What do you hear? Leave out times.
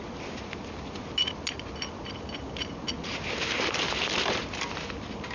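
Ratchet of a hand winch (come-along) clicking rapidly as its lever is pumped, over a steady low hum.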